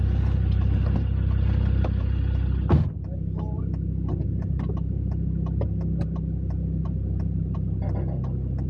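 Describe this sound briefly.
Land Rover engine running steadily, heard from inside the cabin, with scattered light clicks and rattles.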